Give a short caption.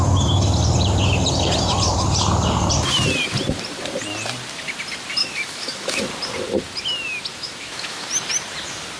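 Long-tailed finches chirping: a dense, rapid chatter of high calls over a low rumble.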